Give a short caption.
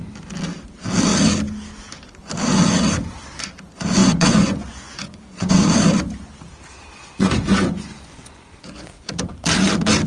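Round chainsaw file rasping across the cutter teeth of a Stihl saw chain, sharpening them by hand.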